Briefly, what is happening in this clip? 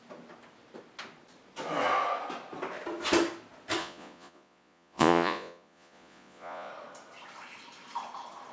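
Kitchen clatter.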